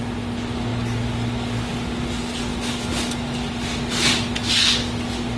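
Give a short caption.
Golf cart differential inspection plate being handled and pressed onto the housing.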